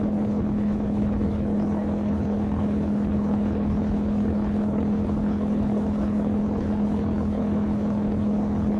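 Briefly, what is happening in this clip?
Triumph Scrambler 1200 XC's 1200 cc parallel-twin engine running at a steady cruise on the motorway. It holds one unchanging engine note with a low rush underneath.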